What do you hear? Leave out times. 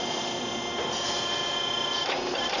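Hydraulic tube bender running with a steady hum as it bends exhaust tubing.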